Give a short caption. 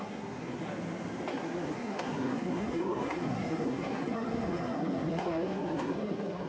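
Passenger train pulling into the station behind the Chichibu Railway Deki 201 electric locomotive, with 12-series coaches rolling close past the platform.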